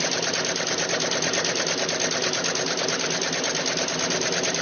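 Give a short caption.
Nine-needle Feiyue commercial embroidery machine running steadily, its needle bar stitching at a fast, even rate.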